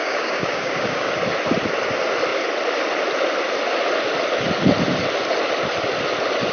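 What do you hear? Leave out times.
Mountain stream rushing over rocks, a steady rush of water.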